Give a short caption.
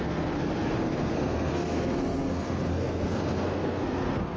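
Steady outdoor roar of wind buffeting the microphone over street traffic noise.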